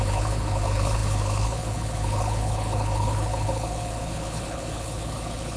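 Swaraj 744 FE tractor's three-cylinder water-cooled diesel engine running steadily at low speed, a continuous low hum that eases slightly about three and a half seconds in.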